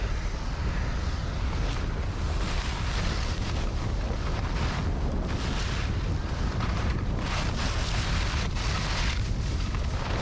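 Wind buffeting the camera microphone while skiing fast downhill, with skis hissing and scraping over hard, icy snow in surges as they carve turns.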